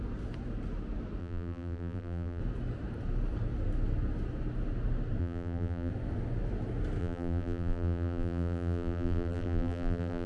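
Steady low hum and rumble of an indoor shopping-centre corridor's ventilation, growing slightly louder a few seconds in, with a faint steady tone over it.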